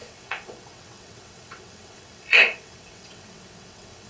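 A single sharp plastic click about two and a half seconds in, after a fainter click near the start: the flip-top cap of a plastic tube snapping open.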